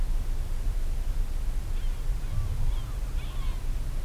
Marloes and St. Brides, UK - european storm petrel ...
Skokholm Island Bird Observatory ... storm petrel calls and purrings ... lots of space between the calls ... open lavalier mics clipped to sandwich box on bag ... calm sunny evening ...
Haverfordwest, UK, 16 May